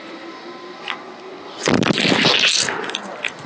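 A gymnast doing a backward roll on a foam floor mat: a sudden thud about one and a half seconds in, then a brief rustling scuff of body and clothing on the mat. A few scattered sharp claps begin near the end.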